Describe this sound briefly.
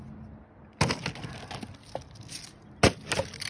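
Heavy Ka-Bar Snody Big Boss chopping knife hacking at a plastic water bottle on a wooden board.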